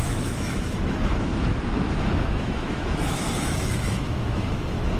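Wind rumbling on the microphone over surf breaking against a rock ledge, with louder stretches of hiss as waves wash in, once at the start and again about three seconds in.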